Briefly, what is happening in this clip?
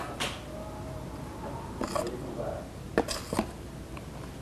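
A few light knocks and clinks of a plastic tub and kitchen utensils against a blender jar as ingredients are tipped in.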